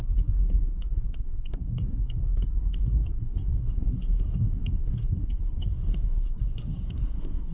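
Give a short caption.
Low rumble of a BMW heard from inside the cabin as it drives slowly.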